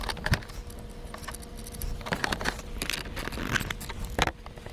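Light metallic clicks and clinks of a socket ratchet and cable lugs at a lead-acid battery's terminal post, coming in short clusters as the battery cables are undone.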